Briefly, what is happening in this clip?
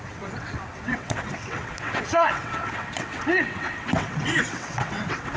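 Players' voices calling out across a football pitch during play, heard at a distance, with a few sharp knocks.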